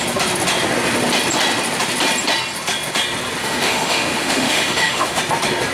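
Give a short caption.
Passenger coaches of an intercity train rolling past close by, their wheels clattering steadily over the rail joints.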